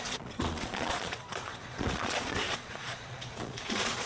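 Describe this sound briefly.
Crinkly plastic snack bags rustling and crackling as groceries are unpacked and put into the fridge, with a few scattered knocks of items being handled and set down.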